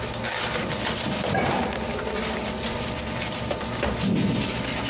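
Crinkling and rustling of plastic wrapping and cardboard as a factory-sealed box of trading cards is handled and opened by hand, with small clicks and a sharper tap about four seconds in.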